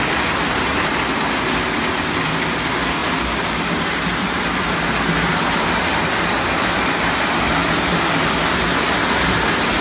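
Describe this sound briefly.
Lionel O-scale steam locomotive and passenger cars running steadily on three-rail track: an even rolling rumble of wheels and motor.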